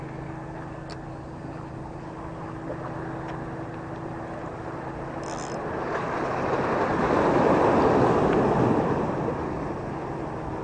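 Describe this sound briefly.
Steady hum of a boat engine.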